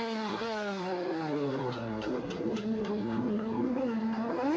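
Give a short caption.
Racing cars' engines at full throttle, revving up and dropping back in pitch through repeated gear changes as several cars pass one after another.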